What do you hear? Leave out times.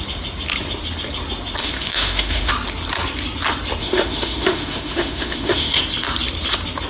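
Close-miked eating sounds of chicken curry and rice eaten by hand: chewing, with sharp wet mouth smacks and clicks scattered through, over a steady high chirring in the background.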